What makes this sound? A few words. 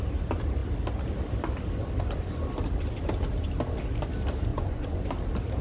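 footsteps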